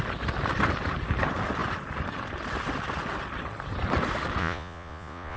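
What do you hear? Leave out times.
Wind buffeting the microphone of a moving motorbike, swelling and dipping irregularly, over the low rumble of the ride along a dirt road.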